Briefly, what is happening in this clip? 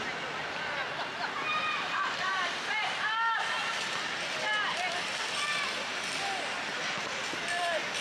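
Scattered shouts and calls from players and sideline at a youth football match, over a steady outdoor noise haze.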